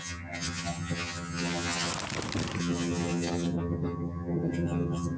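Strong gusting wind buffeting a phone's microphone while a wheelchair rolls over asphalt, with scattered clicks and knocks. The buffeting grows heavier about one and a half seconds in.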